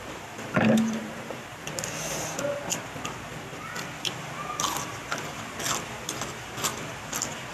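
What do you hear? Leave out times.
Fresh green bean pods being snapped and split open by hand: a scattered run of crisp clicks and snaps.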